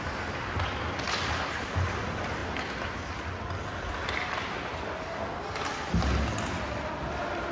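Ice hockey play on a rink: a series of dull thuds and sharp knocks from puck, sticks and players against the boards, the loudest and deepest about six seconds in, over a steady hum of voices in the arena.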